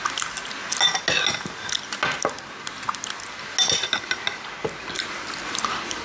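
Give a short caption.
Close-miked mukbang eating sounds: a metal spoon clinking and scraping on a plate as rice is scooped, with mouth sounds of chewing rice and chicken soto.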